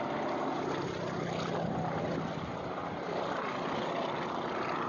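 Steady drone of the nine-cylinder radial piston engines of a pair of Yak-52 aerobatic planes flying in formation overhead, the engine note wavering a little as they manoeuvre.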